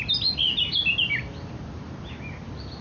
Near Münsing - birds in a grove, distant traffic. [I used the Hi-MD recorder Sony MZ-NH900 with external microphone Beyerdynamic MCE 82]